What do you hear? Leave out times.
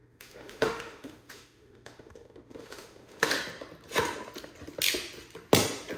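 Unboxing handling: a lithium battery pack being taken out of its packaging, with several sharp knocks and short rustles of cardboard and plastic.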